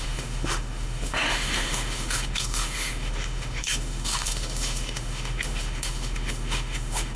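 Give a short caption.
Close-miked biting and chewing of crispy fried chicken: irregular crunches and crackles.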